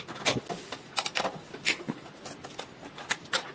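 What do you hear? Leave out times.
Scattered small clicks, taps and metallic knocks of hand work on a bicycle: a wheel being seated in the frame and fork and a V-brake being set up with a tool.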